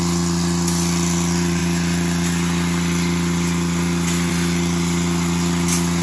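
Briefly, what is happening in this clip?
An engine running at a constant speed, giving a steady, unbroken low drone.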